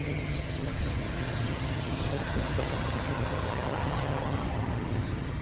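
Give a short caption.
Street traffic.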